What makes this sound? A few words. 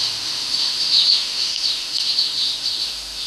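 birds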